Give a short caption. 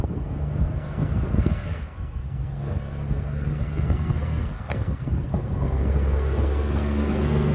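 Heavy diesel trucks driving past on a highway, their engines running with a steady low note.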